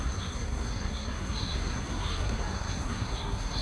Beitou, Taipei - Early in the morning
Early in the morning, Sony PCM D50 + Soundman OKM II
北投區, 台北市 (Taipei City), 中華民國, 23 June 2012, 04:34